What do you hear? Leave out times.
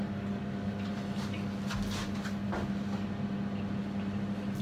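Fork and plate clicking lightly a few times while eating.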